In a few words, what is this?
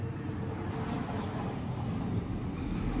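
rumble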